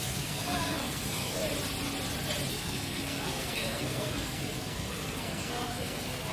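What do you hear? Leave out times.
Indistinct background voices of people talking over a steady hiss.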